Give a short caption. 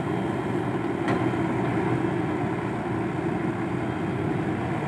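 Komatsu PC120-5 hydraulic excavator working, its diesel engine and hydraulics running steadily under load as it digs and swings loads of earth into a dump truck. Three sharp knocks stand out.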